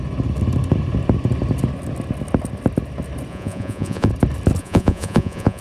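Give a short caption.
Golf cart driving along, its motor running steadily under frequent rattles and sharp knocks.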